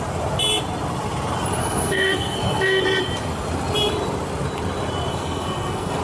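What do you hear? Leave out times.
Busy street traffic.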